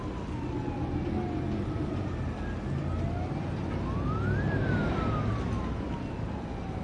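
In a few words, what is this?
siren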